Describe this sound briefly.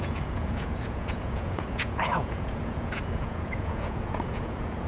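Tennis ball struck by a racket.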